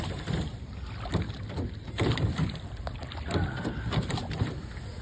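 Rowboat on a lake: oars and water splashing and lapping around the hull, with a low wind rumble on the microphone.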